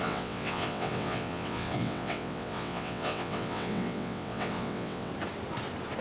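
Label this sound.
handling noise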